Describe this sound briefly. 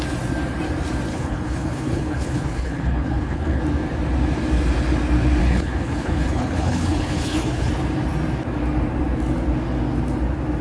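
Handheld gas torch flame hissing steadily as it lights charcoal briquettes.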